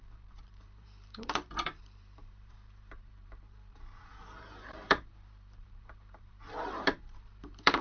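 Kraft paper being scored on a scoreboard: a plastic scoring tool scraped along the groove in a few short strokes, with a sharp click partway through. Near the end the sheet is handled and shifted with a rustle and a tap.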